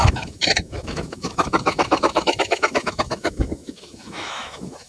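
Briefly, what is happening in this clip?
Fabric shears cutting across a length of bonded interlining in a quick, even run of snips, with the cloth rustling.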